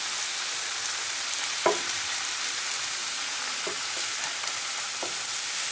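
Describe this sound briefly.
Beaten egg sizzling as it is poured onto a hot electric flat-top griddle at 385°F, a steady high frying hiss.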